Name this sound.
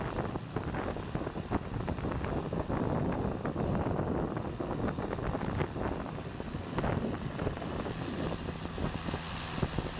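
vehicle engine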